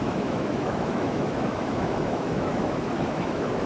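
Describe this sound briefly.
Water of a small rocky waterfall cascading over stones and around a person sitting in it, a steady, even rushing that never lets up.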